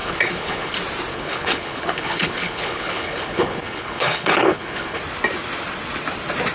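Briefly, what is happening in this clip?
Hammer striking a chisel to cut the burnt copper windings out of a sewage pump motor's steel stator housing. The sharp metallic knocks come at irregular intervals in small bunches, with lighter clinks of the tools in between.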